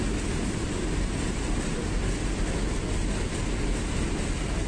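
Loud steady rushing, rumbling noise with no clear rhythm or tone.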